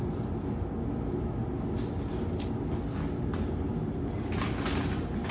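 Steady low background hum with a few soft knocks and clicks from hands handling soap, most of them shortly before the end.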